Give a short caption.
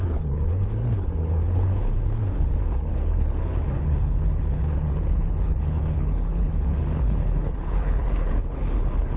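Car engine and road noise heard inside the cabin on a wet road.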